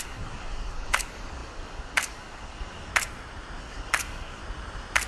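Low rumbling wind noise on the microphone over shallow surf washing in, with a sharp click exactly once a second.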